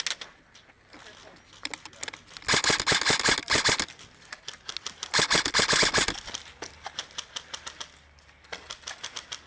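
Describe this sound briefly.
Airsoft rifles firing on full auto.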